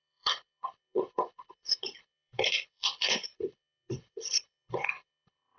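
Paper towels being handled on a craft table: a series of short rustles and soft taps, the loudest near the end.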